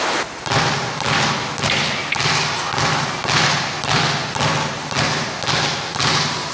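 A basketball dribbled steadily on a parquet gym floor, bouncing about twice a second, each bounce echoing around the hall. The bouncing starts about half a second in, after a steady hiss.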